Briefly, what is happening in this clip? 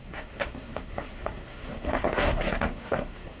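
Two kittens tugging and pouncing on a string toy on a carpeted floor: scattered soft thumps and rustles.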